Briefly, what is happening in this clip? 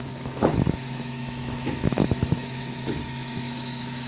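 Wanhao Duplicator 4 3D printer running a print: a steady hum from its extruder cooling fans and stepper motors.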